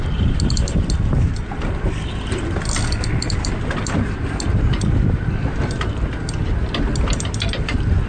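Wind rumbling on the microphone aboard a boat, with scattered light clicks throughout.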